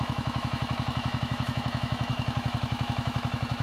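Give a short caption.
Kamco power tiller's single-cylinder diesel engine running steadily under load as it churns through a flooded rice paddy, with a fast, even chug.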